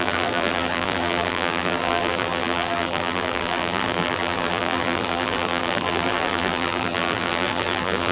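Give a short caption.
Floodwater rushing steadily over the edge of an overflowing low bridge, a constant heavy wash of spilling water.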